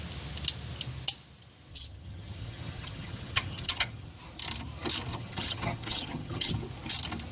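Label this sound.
ratchet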